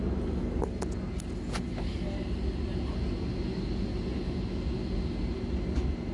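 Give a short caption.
A train running at a station platform: a steady low rumble with a constant hum, broken by a few sharp clicks and knocks.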